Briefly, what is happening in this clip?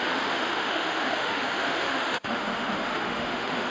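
Shallow rocky mountain stream rushing and splashing down small cascades, a steady even rush of water.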